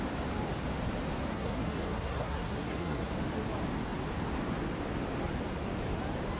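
Steady rush of a mountain stream cascading over rocks below a waterfall, with faint voices of people in the background.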